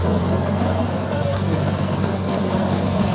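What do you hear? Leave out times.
An engine running steadily, its low pitch shifting a few times, over a background of noise.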